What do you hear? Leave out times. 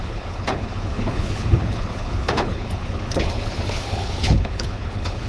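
Heavy rain falling steadily over a low steady rumble, with several sharp taps of large drops striking close by.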